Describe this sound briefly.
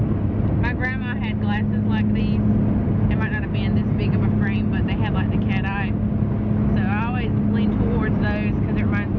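Steady engine and road drone inside the cab of a moving pickup truck, a low even hum under a woman's talking.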